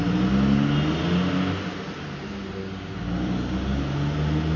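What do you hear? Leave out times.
Engine noise.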